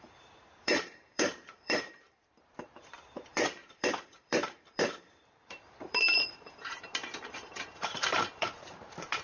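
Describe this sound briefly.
Small sledgehammer striking a cold chisel against a rusted wheel hub seized on a lawn tractor transaxle axle.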